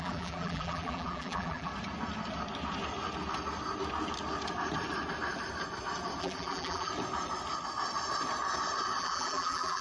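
Bachmann 00 gauge model train running on the track, a steady whir and rumble that grows louder over the last few seconds as the locomotive and coaches come out of the tunnel. A few light clicks sound along the way.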